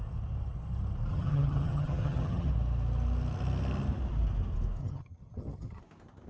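Engine of a Volkswagen Beetle running after being started, a loud, steady low rumble. It cuts off abruptly about four and a half seconds in, leaving only faint background sound.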